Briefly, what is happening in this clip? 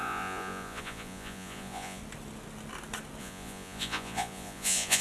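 Light clicks and taps of vinyl model kit parts being handled and pressed together by hand.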